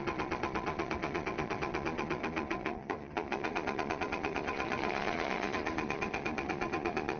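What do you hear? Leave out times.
Caterpillar 320D excavator's diesel engine running with a few irregular louder bursts.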